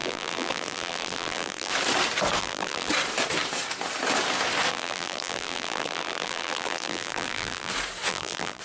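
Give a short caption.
Crumpled newspaper rustling and crinkling, with corrugated cardboard scraping against the box, as a cardboard-wrapped plate is pressed down into a newspaper-lined cardboard box.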